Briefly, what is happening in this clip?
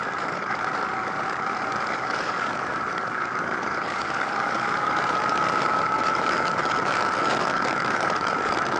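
Honda VFR800 VTEC's V4 engine running under way, mixed with wind noise, heard from an onboard camera; the engine note drifts gently up and down.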